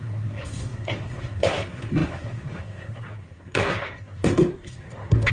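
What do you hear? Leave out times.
Crockery and containers being handled on a kitchen counter: scattered sharp clinks and knocks of porcelain coffee cups, saucers and plastic tubs as a coffee tray is set out.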